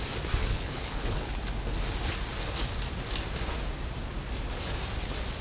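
Rustling and crinkling of a large wedding veil's fabric being handled and untangled, a steady rustle with a few sharper crackles.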